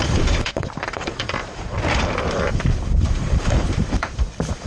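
Irregular sharp knocks and clatter, a quick cluster about a second in and another near the end, over a low wind rumble on the microphone, aboard a small sailboat as its autopilot throws it into an unintended tack.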